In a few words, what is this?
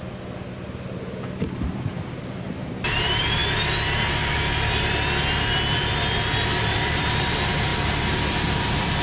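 helicopter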